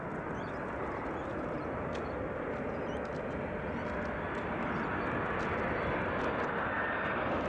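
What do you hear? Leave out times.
Boeing 747-400ER on landing approach: the jet roar of its four engines grows louder as it flies in, with a high whine over the rush.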